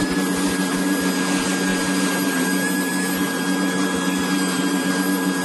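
Voroly 5000 Pa 12 V handheld car vacuum cleaner running, its crevice nozzle drawn over car floor carpet to suck up dust: a steady motor whine over the rush of air.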